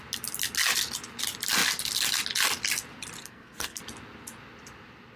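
Foil wrapper of a Topps Chrome baseball card pack being torn open and crumpled: a quick run of sharp crackles that thins to a few single ones and dies away near the end.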